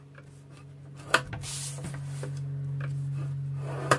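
Cardstock being scored by hand: a few sharp clicks, the loudest about one and a half seconds in and another near the end, with a brief scratchy scrape.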